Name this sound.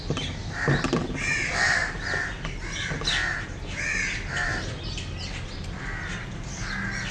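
crow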